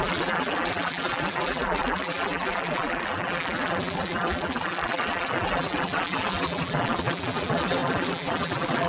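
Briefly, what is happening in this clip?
Ocean surf breaking on a sandy beach.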